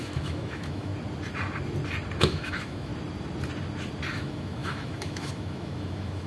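Ceramic-coated knives handled in their moulded plastic box tray, lifted out by hand: faint scrapes and rustles with a few light clicks, and one sharper click a little under two and a half seconds in.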